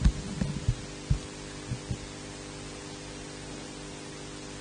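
Steady electrical hum and hiss of the church's microphone and sound feed, with a few short low thumps in the first two seconds or so.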